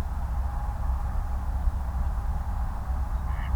Moorlinse, Berlin Buch - near the pond, ambience
04:19 Moorlinse, Berlin Buch
23 December 2020, ~04:00